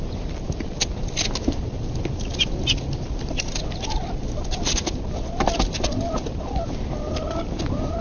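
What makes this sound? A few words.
chicken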